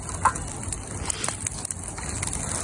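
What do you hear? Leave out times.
Kindling fire in a steel fire bowl crackling and snapping as it catches, with scattered sharp pops.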